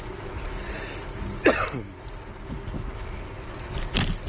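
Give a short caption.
Bicycle riding on a paved path: wind buffeting the camera microphone over a steady tyre rumble.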